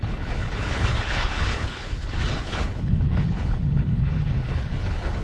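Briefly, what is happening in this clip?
Wind buffeting the microphone of a helmet-worn camera while skiing, a loud low rumble.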